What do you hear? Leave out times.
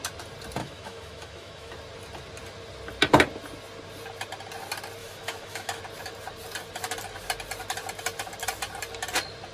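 Plastic and metal parts of an old weather-station sensor assembly being handled and unscrewed with a screwdriver: scattered clicks and taps with a few louder knocks, over a steady background hum.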